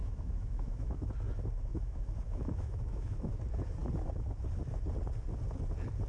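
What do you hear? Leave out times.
Wind buffeting the microphone of a camera moving at speed over a snow trail, a loud steady rumble, with many small irregular crackles from travel over packed snow.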